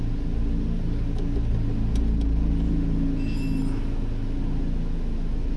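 Nissan Grand Livina engine idling, a steady low hum, with a few faint clicks and a brief high-pitched tone a little past the middle.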